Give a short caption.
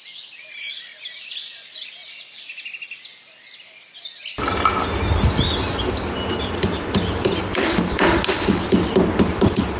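Kitchen cooking sounds. First a steady hiss like food frying.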